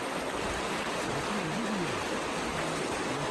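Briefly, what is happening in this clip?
Stream water rushing steadily over stones, an even, unbroken rush.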